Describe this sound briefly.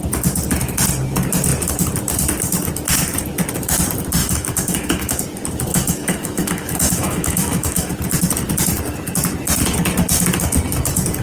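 Fast typing on an old Dell laptop's backlit keyboard: a quick, uneven clatter of key clicks with a few louder strokes.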